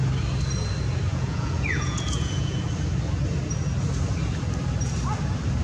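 Outdoor background noise: a steady low rumble with a few faint, short high chirps, a falling squeak about two seconds in and a brief rising squeak near the end.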